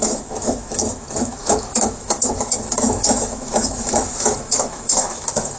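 Irregular light clicks and taps, several a second, from a spoon stirring a thickening milk mixture in a cooking pan.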